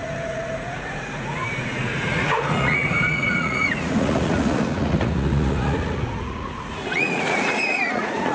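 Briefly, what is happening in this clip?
Intamin launched roller coaster trains rumbling past on the track, with riders screaming.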